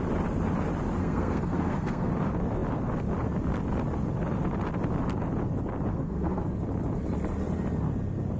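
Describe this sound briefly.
Wind rushing over the microphone and the running noise of a TVS Ntorq 125 scooter under way.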